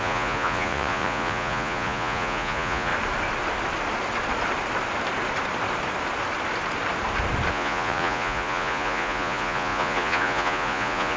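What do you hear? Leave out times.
Steady rain falling during a thunderstorm. Two short low rumbles of thunder come through.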